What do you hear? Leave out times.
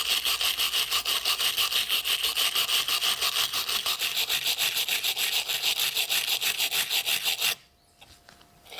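A small wire brush scrubbing fast back and forth over the corroded copper-alloy crown emblem of a WWI German belt buckle, a rapid, even, scratchy rhythm. Light handling clicks come first.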